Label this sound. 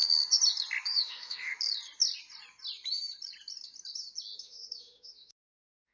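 duck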